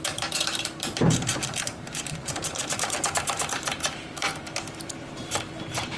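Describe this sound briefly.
Ratcheting wrench clicking in rapid runs, several spurts of fast ticks, as the bolts of the tractor's TCM bracket are tightened. It follows some light handling knocks and a single thump.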